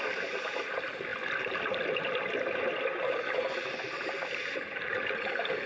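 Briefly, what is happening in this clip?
Scuba divers' regulators and exhaled bubbles heard underwater in a pool: a steady rushing gurgle of bubbles.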